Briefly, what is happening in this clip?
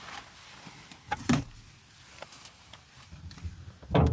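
Ram pickup truck doors shutting with heavy thunks, several times.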